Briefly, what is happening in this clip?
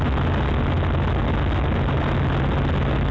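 TeamEurostar microlight's engine and propeller running steadily at cruise power in flight, heard from inside the cockpit as a loud, even drone mixed with rushing air.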